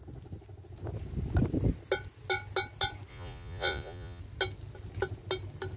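Metal tongs clinking and tapping against a cast-iron griddle as a flatbread is worked on it: about ten sharp, ringing clinks, irregularly spaced, starting about one and a half seconds in and stopping near the end.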